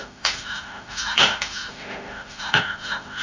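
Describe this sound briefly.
Sharp clicks and taps from handling the metal ring-terminal connectors and screws on an electric dirt bike motor controller's wiring.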